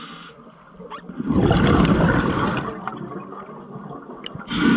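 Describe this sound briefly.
Underwater rushing and bubbling picked up by a diver's camera.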